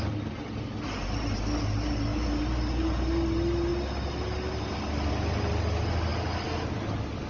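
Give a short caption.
Bus engine running under way, heard from the driver's cab, with a steady low rumble and road noise.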